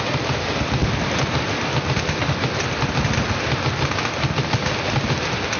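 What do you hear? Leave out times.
Many machine guns firing full-auto at once: a continuous, unbroken clatter of overlapping bursts with no pauses.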